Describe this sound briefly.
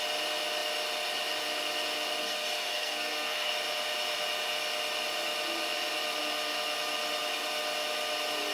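Milling machine spindle running steadily while an end mill takes a facing cut across the top of a small casting, a steady whine made of many tones at once.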